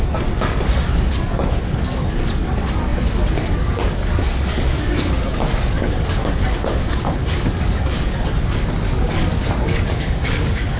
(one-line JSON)
{"title": "國立臺灣大學National Taiwan University, Taiwan - walking in the university", "date": "2016-03-04 17:27:00", "description": "walking in the university, Bicycle sound, Footsteps", "latitude": "25.02", "longitude": "121.54", "altitude": "19", "timezone": "Asia/Taipei"}